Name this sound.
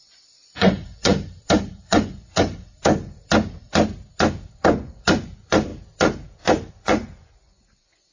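hammer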